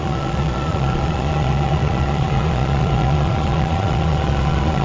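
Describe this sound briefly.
Tyre pyrolysis plant running: a steady industrial machinery drone with a low hum and a thin, steady high whine over it.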